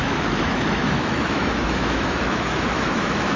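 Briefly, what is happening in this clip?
Steady rushing of river water, an even noise with no breaks.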